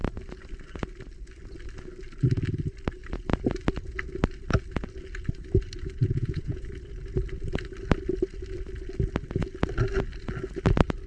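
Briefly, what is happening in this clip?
Underwater sound over a coral reef, heard through the camera's housing: a steady hum under many scattered sharp clicks.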